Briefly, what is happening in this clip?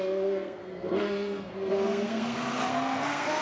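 Race car engines revving hard and shifting up through the gears on a hillclimb run, their pitch climbing and dropping sharply at each shift, with more than one car heard in turn.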